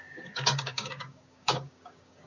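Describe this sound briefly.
Typing on a computer keyboard: irregular runs of keystrokes with short pauses between them.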